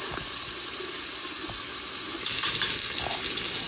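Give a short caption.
Potatoes and peas sizzling in a hot pan.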